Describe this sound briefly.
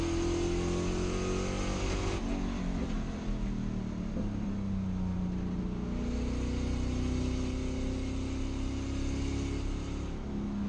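Race car engine heard from inside its stripped cockpit while lapping a track, its pitch rising under hard acceleration and falling off for corners, with three long climbs in pitch.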